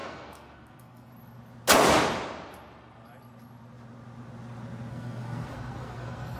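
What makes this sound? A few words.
pistol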